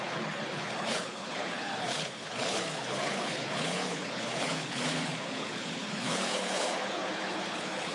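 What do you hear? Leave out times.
Monster truck's supercharged V8 engine revving up and down again and again during a freestyle run, with sharp cracks here and there.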